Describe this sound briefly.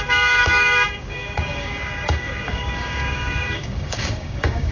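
A meat cleaver chopping mutton on a round wooden chopping block, about six sharp chops.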